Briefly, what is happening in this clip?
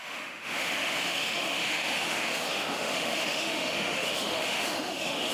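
Propane weed-burner torch burning with a loud, steady rushing noise as it chars a wooden board.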